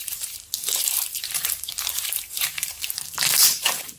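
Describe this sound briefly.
Slime being poked, pressed and squeezed by hand, giving a quick, irregular run of sticky pops and clicks with a few longer, louder squelches. The slime is mixed with small crunchy bits that crackle as it is worked.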